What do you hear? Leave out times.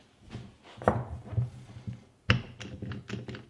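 Steel parts of a Pratt Burnerd three-jaw lathe chuck being handled and fitted together on a wooden bench.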